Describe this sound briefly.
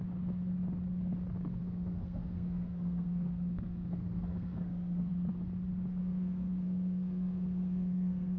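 Jet boat's engine running steadily at speed, with water rushing along the hull.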